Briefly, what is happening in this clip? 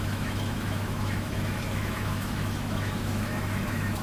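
Aquarium water pump running with a steady low hum, along with the sound of moving, splashing water in the tank.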